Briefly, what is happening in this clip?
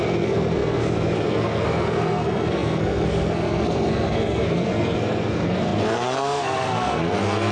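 Rally car engines: a car accelerates hard away with several rising sweeps in pitch as it climbs through the gears.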